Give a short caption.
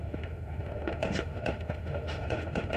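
Paintball markers firing.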